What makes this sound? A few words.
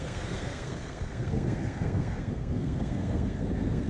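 ocean waves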